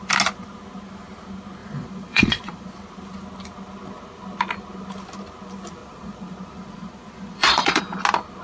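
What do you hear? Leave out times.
A baby knocking and clinking toys, including the keys of a wooden toy xylophone: scattered sharp clacks and clinks at irregular intervals.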